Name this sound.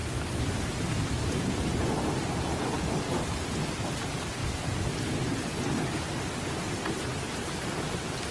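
thunderstorm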